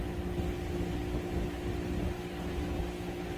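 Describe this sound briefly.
Boat motor running steadily under way, a constant hum.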